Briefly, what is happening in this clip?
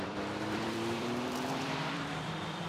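Cars on a race circuit during a track session passing one after another, their engines revving up and dropping in pitch at gear changes.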